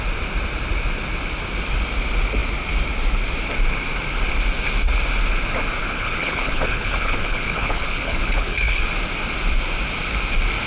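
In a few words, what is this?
surf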